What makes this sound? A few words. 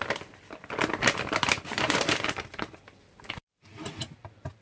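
plastic bag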